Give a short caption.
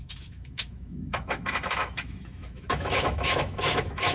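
Scattered knocks and metallic clinks as a washing machine's concrete counterweight block and top are refitted and bolted back down.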